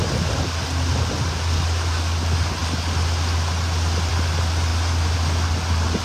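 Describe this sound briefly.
Motorboat engine running at a steady cruise, a constant low drone under the rush of wind on the microphone and water along the hull.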